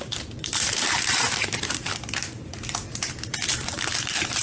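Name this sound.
card pack wrapper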